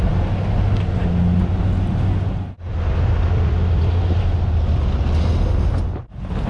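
Pickup truck driving on a paved road, a steady low engine and road rumble with wind on the outside-mounted microphone. The sound drops out briefly twice, about three and six seconds in.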